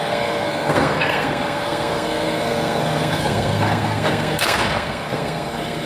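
Large power press cycling on a steel Classic Mini front grille panel, trimming surplus steel from around its edge: a steady machine hum with a knock about half a second in and a sharp metallic bang, the loudest sound, a little past the middle.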